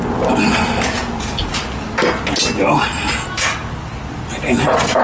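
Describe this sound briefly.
Sheet metal clinking and clanking as it is handled and bent by hand.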